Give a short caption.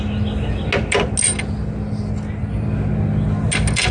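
Things being moved and handled.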